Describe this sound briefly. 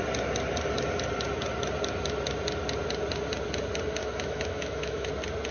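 Vevor 5 kW diesel air heater running, a steady fan-and-burner hum, with its fuel dosing pump ticking fast and evenly as it pumps fuel to the burner.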